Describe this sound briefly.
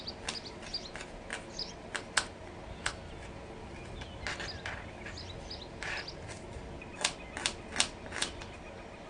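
Knife chopping a red onion on a cutting board: quick runs of sharp taps with pauses between them. Birds chirp and trill faintly in the background.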